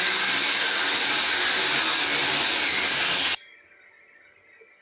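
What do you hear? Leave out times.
Electric angle grinder running against stainless steel railing parts in two long runs, a steady high whine over a coarse hiss.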